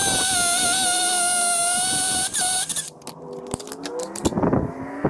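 Cordless drill running under load with a long bit, drilling through an aluminium door threshold into the concrete floor: a steady motor whine that dips slightly in pitch midway and stops abruptly about three seconds in. A few light clicks and knocks follow.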